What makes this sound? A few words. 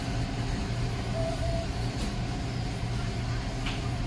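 static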